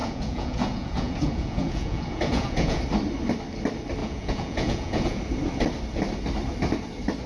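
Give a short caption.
A train passing, its wheels clattering over the rail joints in a dense, steady run of clicks over a continuous rumble.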